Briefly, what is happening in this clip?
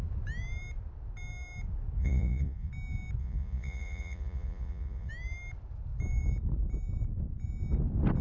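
Paragliding variometer sounding its climb tone.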